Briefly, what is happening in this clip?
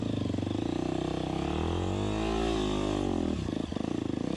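Honda CRF250F trail bike's single-cylinder four-stroke engine revving up and down, pitch rising and falling as the throttle is worked over rocky ground, with knocks and clatter from the bike going over stones.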